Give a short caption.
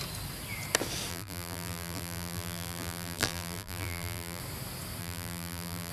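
Steady drone of insects.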